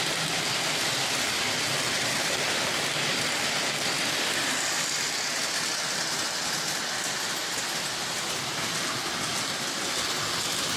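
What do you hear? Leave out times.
O-scale model Big Boy steam locomotive and its freight train running on the track.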